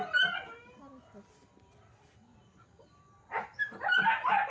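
Dog barking: a few barks at the start, a quiet gap, then a quick cluster of barks near the end.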